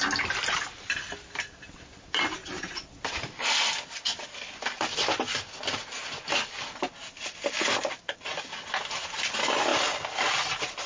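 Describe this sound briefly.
Pots, dishes and utensils clinking and scraping in irregular bursts of sharp knocks and rattles.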